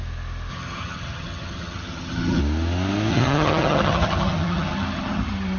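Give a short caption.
Volkswagen Golf VI GTI's 2.0-litre turbocharged four-cylinder on its stock exhaust, running low.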